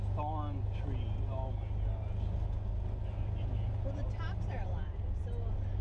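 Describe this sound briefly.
Polaris Ranger XP 1000 Northstar UTV engine running while driving at low speed, heard from inside the closed cab as a loud, steady drone.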